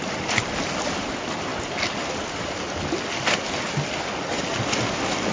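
Sea waves washing against the rocks, with wind on the microphone, and a few faint sharp clicks about every one and a half seconds.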